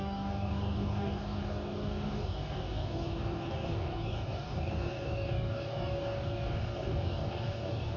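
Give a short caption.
2006 Mitsubishi Colt Ralliart's turbocharged 1.5-litre four-cylinder engine under hard acceleration on a track straight, heard from inside the cabin over road and wind noise. Its pitch climbs slowly.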